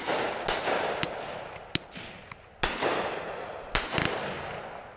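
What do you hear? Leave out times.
Two Heavyweight Fireworks 'Starry Night' 200-gram 14-shot cakes firing.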